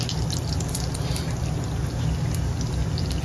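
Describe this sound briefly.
Breaded curry bread deep-frying in hot oil in a commercial fryer: steady sizzling with scattered crackles and pops, over a constant low hum.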